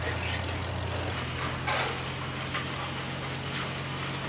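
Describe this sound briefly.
Allis-Chalmers D17 tractor's four-cylinder engine running steadily while carrying a large metal carport on its forks.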